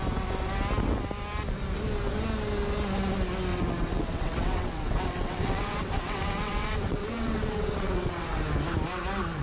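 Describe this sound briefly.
TM K9C 125 cc two-stroke engine of a KZ shifter kart at racing speed, recorded onboard, its pitch climbing and dropping again and again as the kart accelerates out of corners and brakes into them.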